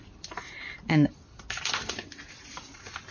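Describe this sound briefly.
Newspaper being folded and creased by hand on a table: on-and-off rustling and crinkling of the paper, in short sharp crackles.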